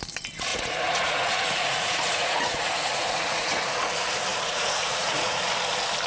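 A few metal clinks of a skimmer and ladle against a cast-iron skillet, then pork pieces sizzling and crackling steadily in very hot oil from about half a second in, being quickly seared.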